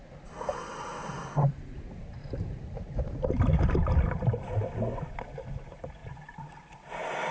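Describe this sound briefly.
A scuba diver breathing through a regulator underwater, about five breaths. Each breath has a short hissing inhale and a longer, louder rumbling burst of exhaled bubbles.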